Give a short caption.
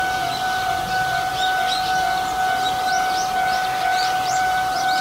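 A steady tone held on one pitch, with overtones above it, while small birds chirp in short rising notes. A faint low rumble comes from a train approaching in the distance.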